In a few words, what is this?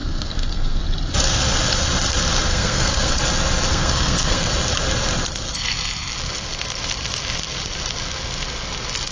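frying meat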